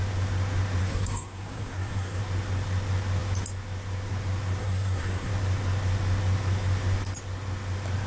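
Steady low hum and hiss of room tone, with three faint short clicks spread through it.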